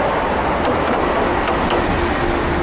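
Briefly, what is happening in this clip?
Steady wind and road rumble from a moving bicycle, caught on a lapel microphone worn by the rider.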